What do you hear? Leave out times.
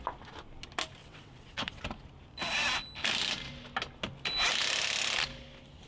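Cordless impact wrench driving wheel bolts through newly fitted wheel spacers, in three short runs.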